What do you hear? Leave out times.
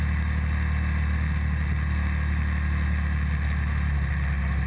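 Onboard sound of a motorcycle riding along at a steady speed: a loud, constant engine and road rumble.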